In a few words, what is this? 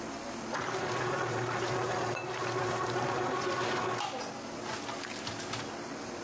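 running water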